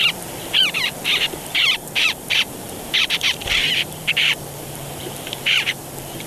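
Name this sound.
bird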